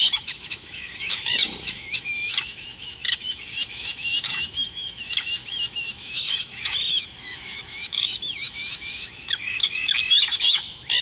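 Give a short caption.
Wild birds chirping and calling in many short, quick notes over a steady high-pitched insect drone.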